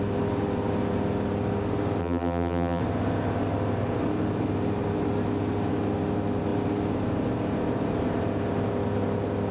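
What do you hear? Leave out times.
Kitfox light aircraft's engine and propeller droning steadily in cruise, heard from inside the cockpit.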